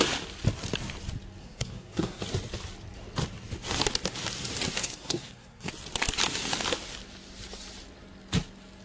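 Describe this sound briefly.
Plastic bags and bottles crinkling and rustling in irregular bursts as household garbage is rummaged through, with scattered sharp clicks and knocks. A faint steady hum runs underneath.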